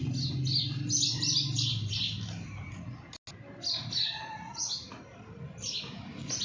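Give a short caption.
Small birds chirping in many quick, short, high notes over a low steady hum.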